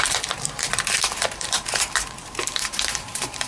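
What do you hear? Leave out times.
Kami origami paper rustling and crinkling under the fingers as a flap is worked into a pocket. Many small, irregular crisp ticks come as the creases are pressed.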